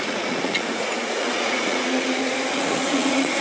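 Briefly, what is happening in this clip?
London Underground 1972 Stock Bakerloo line train accelerating away from the platform.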